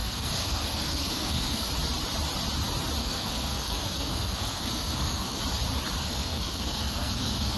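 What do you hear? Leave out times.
Steady rain falling, a constant hiss.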